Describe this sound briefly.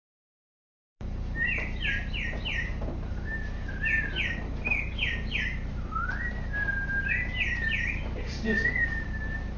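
A caged songbird chirping: repeated runs of three to five quick bright chirps alternating with short warbling slides, over a steady low hum.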